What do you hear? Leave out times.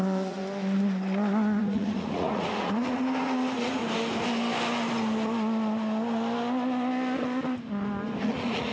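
Talbot Samba rally car's engine running hard at high revs, its note held fairly level, with several brief drops in pitch and loudness as it changes gear.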